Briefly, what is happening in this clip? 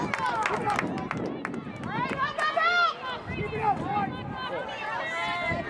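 Lacrosse players and coaches shouting across the field, many overlapping high-pitched calls.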